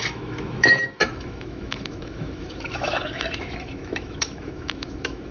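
A sharp clink of a glass mason jar with ice in it about a second in. Then coffee is poured from a bottle over the ice cubes, filling the jar with a steady pouring sound and small clicks of ice.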